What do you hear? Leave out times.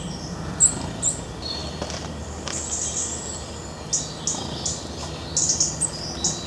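Small songbirds' short, high chirps and call notes scattered throughout, over a faint low background hum.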